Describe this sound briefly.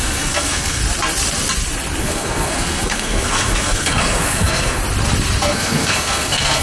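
Two metal spatulas scraping and clinking against a large wok as egg is stir-fried, with oil sizzling.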